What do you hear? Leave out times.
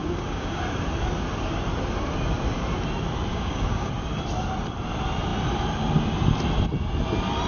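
Class 323 electric multiple unit pulling away from the platform and passing close by: its traction motors whine, rising in pitch as it gathers speed, over the rumble of the wheels on the track.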